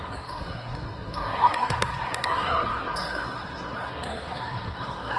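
Volleyball rally on a hardwood gym court: a few sharp smacks of the ball being hit, bunched about one to two seconds in, over sneakers squeaking on the floor and players' voices calling.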